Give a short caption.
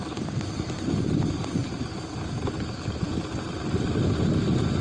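Wind rumbling on the microphone of a moving bicycle, swelling and fading in gusts.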